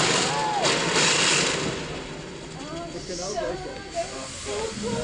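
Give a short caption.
Steam train running: a loud, steady rush of steam hiss and running noise heard from a passenger coach.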